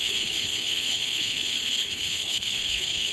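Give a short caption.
Hiss from a superregenerative 433 MHz receiver module through a small speaker, cut into silence again and again by short presses of a 1-watt handheld transmitter's push-to-talk: each carrier quiets the receiver.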